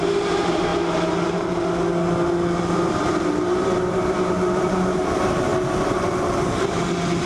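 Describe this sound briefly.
Motorcycle engine pulling hard under acceleration.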